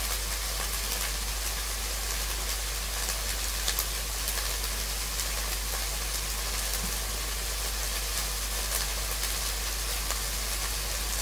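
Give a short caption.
Chicken and vegetable mince frying without oil in a ceramic-coated frying pan: a faint, steady sizzle with scattered small pops.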